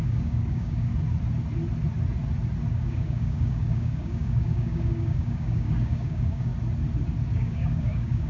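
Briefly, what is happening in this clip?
A steady low rumble, with faint muffled voices in the background.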